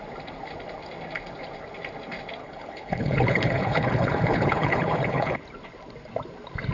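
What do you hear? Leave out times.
Scuba diver breathing underwater through a regulator.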